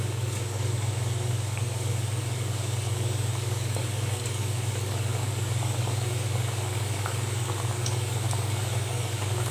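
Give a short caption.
Khaja dough pieces deep-frying in hot oil in an aluminium kadai, sizzling steadily with a few small pops, over a louder steady low hum.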